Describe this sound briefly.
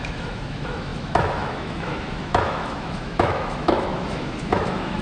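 Heavy knife chopping through a large fish into a thick wooden log chopping block: about a dozen sharp, irregularly spaced strikes, with market chatter behind.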